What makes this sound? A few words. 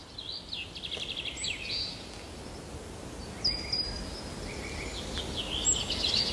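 bird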